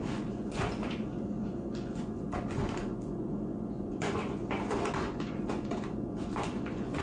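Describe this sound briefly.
Lopper blades biting through hard chaga mushroom in a foil pan.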